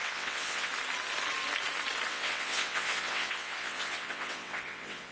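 Audience applauding, starting suddenly and dying away near the end.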